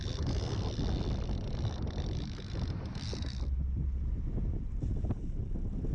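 Wind buffeting the microphone on a small boat at sea, a heavy low rumble with sea noise. A steady high hiss drops out suddenly about three and a half seconds in.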